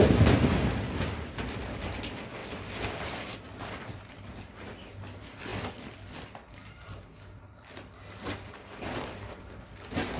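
Clear plastic wrapping crinkling and rustling as it is pulled off a new spring-bed mattress, loudest near the start, then fainter scattered rustles.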